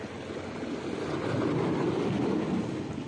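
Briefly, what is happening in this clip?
Small sea waves washing and lapping against a rocky shoreline.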